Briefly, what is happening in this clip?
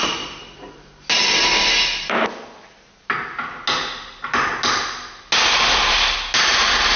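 Repeated metal-on-metal hammer blows on a steel bar set against a BMW E39's rear wheel hub, each strike ringing briefly.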